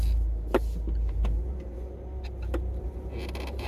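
Inside a car's cabin: a low, steady engine and road rumble as the car drives slowly, with a few scattered light clicks.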